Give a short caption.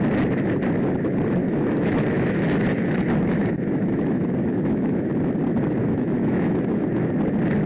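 Steady rumble of a bicycle rolling fast on a paved road, picked up by a bike-mounted camera: tyre and road noise with wind buffeting the microphone and frequent small rattling clicks.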